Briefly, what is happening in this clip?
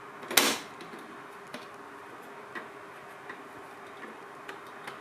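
The hinged plastic bonnet of a 1/10-scale RC Unimog truck model being opened by hand.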